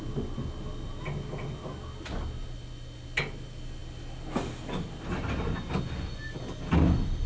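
Inside the passenger cabin of a Meitetsu 1000 series Panorama Super train, plausibly standing at a station with its doors open: a low steady hum with scattered knocks and clicks, and one heavy thump about six and a half seconds in.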